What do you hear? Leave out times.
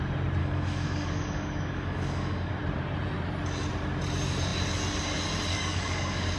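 Electric trains running through a station. First a Hitachi Azuma (Class 800/801) pulls away with a steady rumble.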